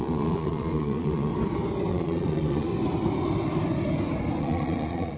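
Handheld gas torch burning steadily as its flame chars a wooden plank; the noise cuts off suddenly near the end.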